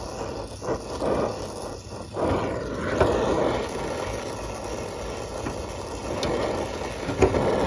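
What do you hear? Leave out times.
Brazing torch flame hissing steadily on a copper refrigerant line's brazed joint, heating it so the joint can be unsweated.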